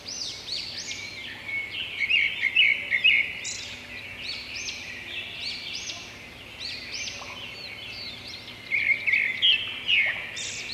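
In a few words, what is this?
bird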